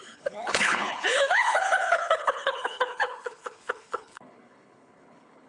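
A person laughing hard in quick repeated bursts that slowly fall in pitch, then cutting off abruptly about four seconds in. A sharp smack comes near the start of the laughter.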